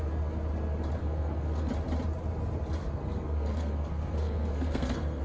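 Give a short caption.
Scania N270UD double-decker bus's engine, a 9-litre five-cylinder diesel, running steadily at speed, heard from inside the cabin as a heavy, constant low drone.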